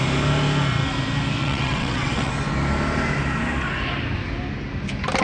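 A motor vehicle's engine running close by, a steady low hum, with a short handling rustle about five seconds in.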